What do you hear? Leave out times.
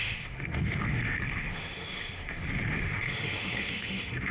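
Scuba diver breathing through a regulator underwater.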